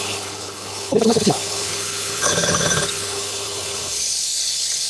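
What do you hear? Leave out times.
Milling machine running while cutting gear teeth on a blank held in a dividing head.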